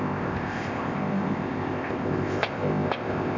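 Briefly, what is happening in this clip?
Steady city street traffic noise: a continuous rumble and hiss of passing cars, with a few faint clicks.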